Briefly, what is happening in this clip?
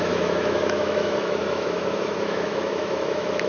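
ACA Allertor 125 rotating electromechanical siren, with 10- and 12-port rotors, sounding its two-tone chord as the horn turns. It begins to wind down: the pitch sags slowly and the sound fades steadily.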